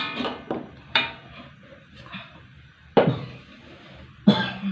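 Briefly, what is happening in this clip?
Metal spatula knocking and scraping against a metal wok while a wet blended spice paste is stirred: several sharp clanks.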